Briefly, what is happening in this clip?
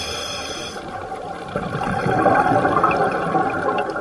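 Scuba diver breathing through a regulator underwater.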